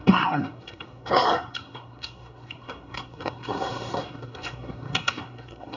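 Close-up eating sounds of kimchi and boiled pork: chewing with full mouths and chopsticks and dishes clicking. A short voiced moan falls in pitch near the start, and a long breathy slurp comes through pursed lips about four seconds in.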